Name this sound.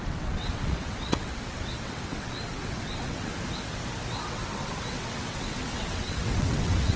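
wind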